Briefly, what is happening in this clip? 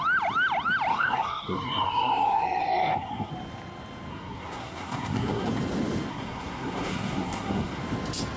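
Fire engine siren yelping.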